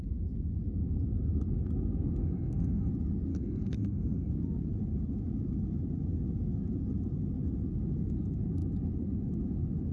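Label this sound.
jet airliner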